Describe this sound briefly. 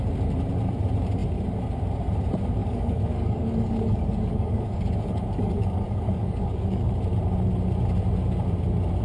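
Cessna 150's Continental O-200 four-cylinder engine and propeller running steadily at part power while the plane rolls down the runway.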